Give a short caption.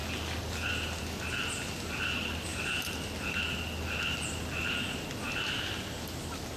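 Forest ambience with animals calling over and over.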